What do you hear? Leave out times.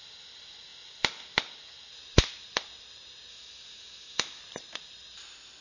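TIG welding arc held on a tack weld without filler wire: a steady electrical hiss with a faint high whine, broken by sharp, irregularly spaced clicks.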